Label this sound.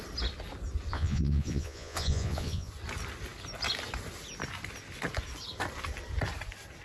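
footsteps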